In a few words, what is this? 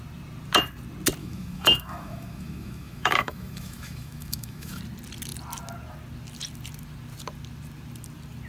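hammer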